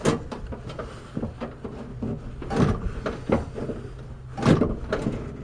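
Several separate clunks and rattles from a Craftsman garden tractor's parking brake lever being slid and worked, about four knocks a second or so apart.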